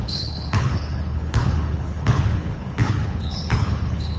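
Basketball dribbled on a hardwood gym floor, bouncing about once every three-quarters of a second, with sneakers giving a few short squeaks on the floor.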